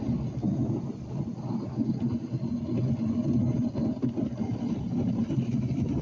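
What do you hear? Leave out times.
Wooden dog sled gliding over snow behind a husky team: a steady low rumble and scrape from the runners, with many small knocks through it.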